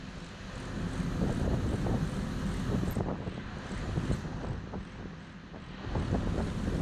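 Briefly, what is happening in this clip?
Wind buffeting the microphone in gusts that rise and fall, over the wash of the sea along a ship's side.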